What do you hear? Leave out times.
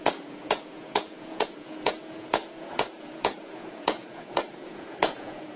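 Hammer blows driving a steel greenhouse ground post into the ground.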